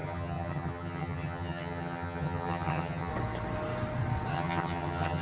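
Fire engine's diesel engine running with a steady low rumble, with a steady higher whine over it.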